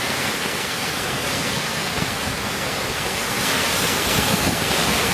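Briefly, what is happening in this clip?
Steady wash of sea surf breaking on a rocky shore.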